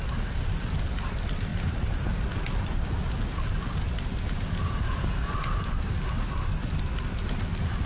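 Wood fire crackling, with sharp irregular pops scattered over a steady low rumble.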